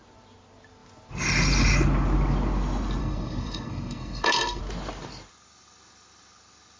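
Aerosol spray-primer can spraying: a hiss of about four seconds, sharpest at the start and then fading, with a sharp metallic clink near its end. After it cuts off, a faint steady hum remains.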